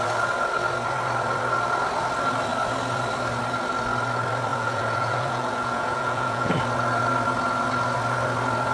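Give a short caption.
Floor buffer screening a Brazilian cherry hardwood floor before a recoat: a steady motor hum with a constant high whine, its dust-collection hose attached.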